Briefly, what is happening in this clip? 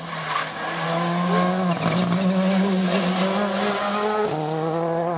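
Rally car engines at full throttle on a tarmac stage, the note climbing through each gear and dropping sharply on shifts and lift-offs.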